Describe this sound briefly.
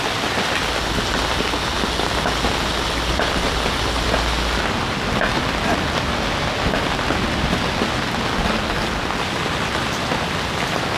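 Heavy rain falling, a steady hiss.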